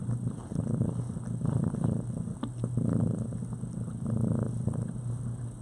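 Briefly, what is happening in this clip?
Nursing mother cat and her two-week-old kittens purring softly.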